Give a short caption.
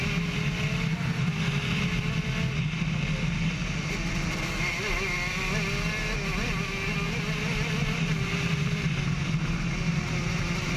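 Racing kart engine heard from on board during a flying lap, its pitch climbing under acceleration and dropping off into each corner, over and over.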